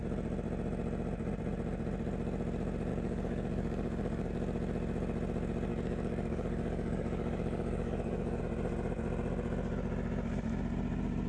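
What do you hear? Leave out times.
Yamaha R1 inline-four engine cold-started.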